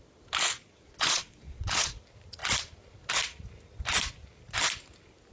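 Lancer Tactical M4 CQBR airsoft electric gun (AEG) firing on full auto in eight short, evenly spaced bursts, about two-thirds of a second apart.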